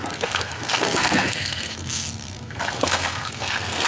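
Hooked smallmouth bass splashing and thrashing at the water's surface while being played on the line, with scattered small clicks and water splashes.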